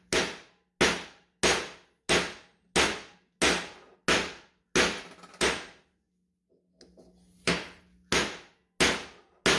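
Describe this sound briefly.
Steel hammer blows on a 1-5/8-inch impact socket used as a driver, seating a frozen new bearing race into a front wheel hub.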